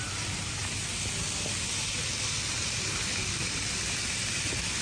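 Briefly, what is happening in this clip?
Steady rushing hiss of N-gauge model shinkansen trains running along the layout track.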